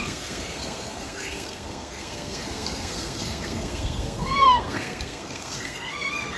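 Japanese macaque giving short arched coo calls: a clear one about halfway through and a fainter one near the end, over a faint background hiss.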